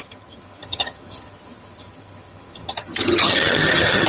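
Computer mouse clicking a few times, faint and short. A sharper click just after three seconds is followed by a soft rustling noise that carries on to the end.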